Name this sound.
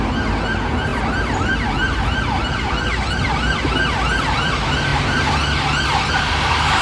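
ambulance siren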